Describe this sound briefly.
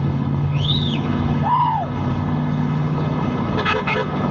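Traffic passing through an intersection, with passing drivers honking their car horns in support of the roadside rally: several held honks.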